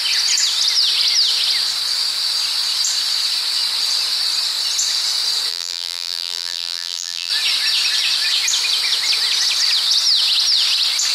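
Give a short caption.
Outdoor nature ambience.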